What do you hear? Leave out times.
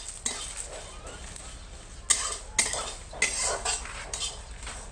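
A metal spatula scrapes and clinks against a steel kadai while whole spices (coriander seeds, cumin, bay leaves and dried red chillies) are stirred and roasted, in an irregular run of scrapes and knocks.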